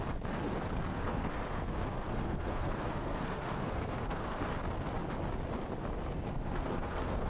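Loud wind rushing and buffeting over the microphone of a motorcycle-mounted camera at highway speed, a dense steady roar with constant flutter.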